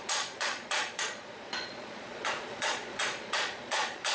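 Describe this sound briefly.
Chipping hammer knocking slag off a freshly laid stick-electrode weld on steel plate.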